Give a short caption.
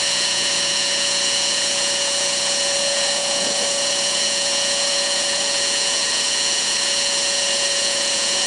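Bark mulch blower running, its fan whine rising slowly in pitch.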